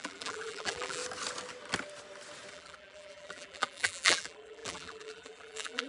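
Crinkling and tearing of plastic and card toy-car packaging being pulled open by hand: irregular sharp crackles, loudest a little past halfway and again near the end.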